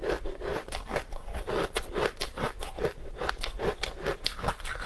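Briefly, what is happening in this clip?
Close-miked crunching and chewing of green sweet ice: a long, continuous run of crisp crunches as frozen chunks break between the teeth.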